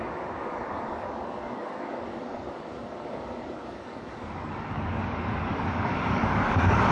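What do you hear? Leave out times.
Land Rover Discovery D300 SUV on the move.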